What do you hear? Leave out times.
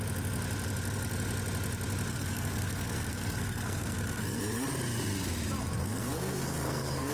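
Race engines of a methanol-burning sandrail and an Ultra4 Jeep Wrangler at full throttle.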